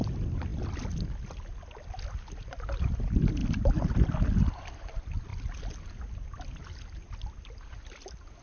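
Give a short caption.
Kayak under way on a river: paddle strokes and small splashes and drips of water around the boat.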